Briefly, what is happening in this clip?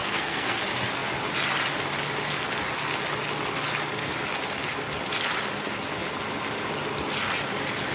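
Tofu, mixed vegetables and tomato sauce sizzling steadily in a frying pan, with a few brief swishes as a silicone spatula stirs the mixture.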